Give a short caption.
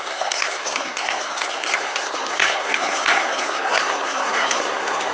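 A train running over a level crossing.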